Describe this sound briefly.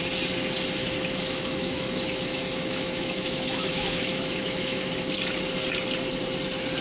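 Kitchen faucet running steadily into a stainless steel sink, the stream splashing over a kitten being washed, with a steady hum underneath.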